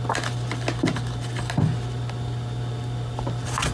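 About five scattered light clicks and taps as a hole punch and punched paper and card are handled.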